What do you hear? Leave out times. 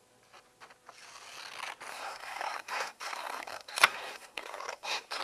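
Scissors cutting through a sheet of paper.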